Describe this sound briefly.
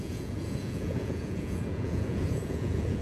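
Florida East Coast Railway freight cars rolling past close by: a steady rumble of steel wheels on the rails, with repeated clacks as the wheels cross the rail joints.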